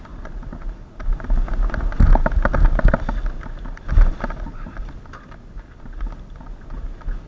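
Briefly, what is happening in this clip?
Mountain bike rolling over rough, leaf-covered trail, heard through a bike-mounted camera.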